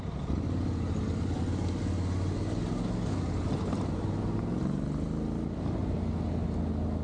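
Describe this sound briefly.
Motorcycle engine running under way, its pitch rising and falling with throttle and gear changes.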